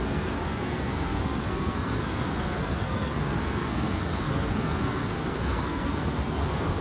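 Steady rush of floodwater pouring through the barrage gates.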